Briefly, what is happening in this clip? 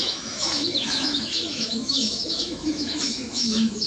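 Busy bird chirping: many short, high chirps and cheeps keep going without a break, with softer, lower clucking from hens underneath.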